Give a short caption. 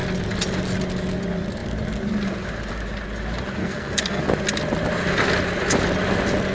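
Off-road vehicle's engine heard from inside the cab while driving a rutted dirt road, its note stepping up and down with the throttle, over a constant clatter of rattles and knocks from the body bouncing.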